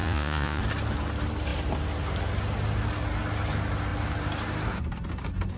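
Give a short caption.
Off-road 4x4 engine running steadily as the vehicle works along a muddy trail.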